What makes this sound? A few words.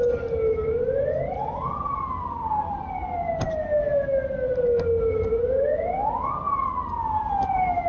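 siren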